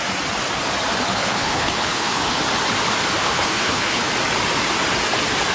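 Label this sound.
stream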